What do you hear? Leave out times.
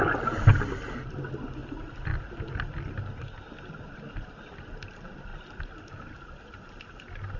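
Scuba diver breathing through a regulator underwater.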